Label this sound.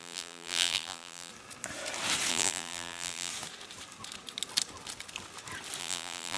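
birch bark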